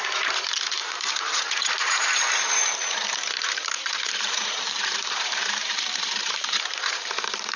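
Stiff UPVC plastic sheet crackling and flexing as it is pressed by hand onto a wall bedded in silicone, with many scattered clicks and light knocks.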